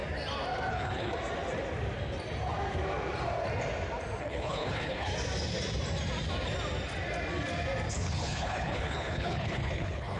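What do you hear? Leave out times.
Basketball bouncing on a hardwood gym floor with repeated thuds, under the chatter of players and spectators in a large, echoing hall.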